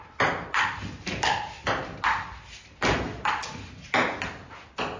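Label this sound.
ping-pong ball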